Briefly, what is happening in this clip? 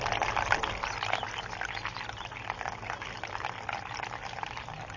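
Small resin Buddha tabletop fountain: a thin stream of water trickling from the bowl in the figure's hands into the lotus basin, a steady quiet splashing.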